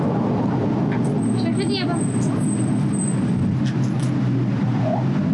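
Steady, loud low rumble of street traffic engines, with brief snatches of voices and a thin high whine for about two seconds near the middle.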